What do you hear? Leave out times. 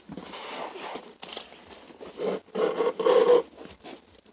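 Polystyrene packing peanuts and a cardboard box rustling and scraping as the peanuts are dug out by hand.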